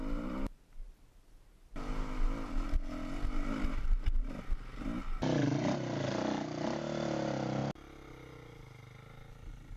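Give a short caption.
Enduro dirt bike engine running on a helmet camera, its note rising and falling with the throttle, over clatter and knocks from the bike crossing a rough, rutted dirt trail, with a steady low rumble of wind on the microphone.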